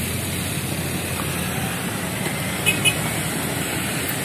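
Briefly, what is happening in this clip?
Steady road traffic: motorcycle, car and bus engines running and moving off over a railway level crossing.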